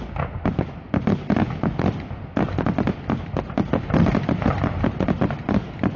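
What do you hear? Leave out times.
Fireworks display: a rapid barrage of aerial shells bursting and crackling.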